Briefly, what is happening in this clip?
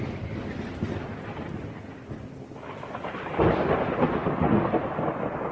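Thunderstorm: a thunderclap's rumble dying away over steady rain.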